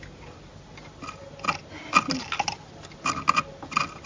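Budgerigar feeding its incubating mate by regurgitation at the nest box entrance: faint, quick clicking with soft chirps, in three short runs.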